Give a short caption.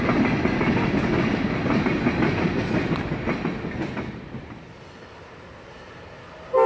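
A freight train's covered hopper cars roll past, their steel wheels clattering and rumbling on the rails.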